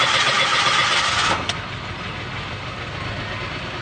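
Mitsubishi Mirage G4's three-cylinder engine just after starting. A higher whine over the first second and a half ends with a click, then it settles into a steady idle. This is an engine that stalls on dropping to idle, which a later OBD scan puts down to a misfire on cylinder 3.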